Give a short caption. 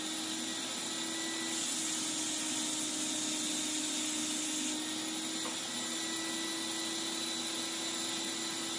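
Paint spray rig running steadily with a held hum and hiss. Stretches of stronger hissing come and go as the spray gun is triggered.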